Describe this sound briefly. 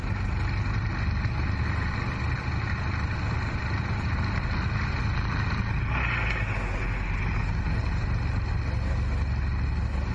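Motorcycle engine running steadily at highway cruising speed.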